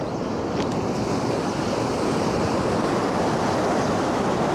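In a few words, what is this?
sea waves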